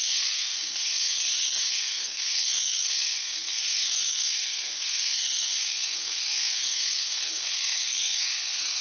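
Airbrush spraying fully open, a steady hiss of air and atomised transparent base as the shirt's fabric is saturated to flatten its nap before heat pressing. The hiss wavers gently about once a second.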